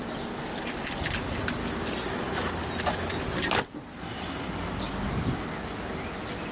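The tailgate of a three-door VW Golf Mk3 hatchback is slammed shut with one sharp bang about three and a half seconds in, after a few light clicks and rattles.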